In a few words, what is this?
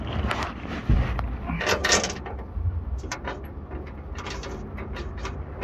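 metal handling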